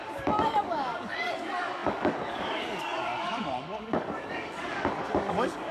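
Fireworks going off: several sharp bangs at irregular intervals, with children's voices and shouts around them.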